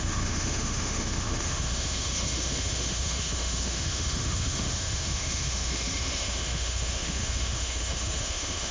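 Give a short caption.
Vibrating mini ball mill running: a steady low hum from its vibrator motor under the dense rattle of manganese steel balls grinding dry quartz tailings inside the steel drum.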